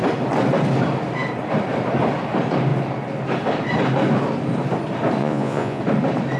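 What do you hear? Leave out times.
Onboard running sound of a JR Kyushu 817 series electric train, in motor car KuMoHa 817-518.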